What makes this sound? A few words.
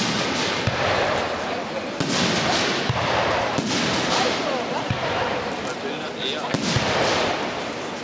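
fireworks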